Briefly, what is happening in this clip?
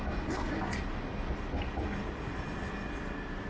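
Electric passenger train running on the rails: a steady rumble with many small clicks of wheels over rail joints.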